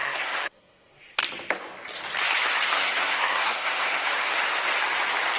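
Audience applauding. The clapping drops away briefly about a second in, with two sharp clicks, then picks up again and carries on steadily.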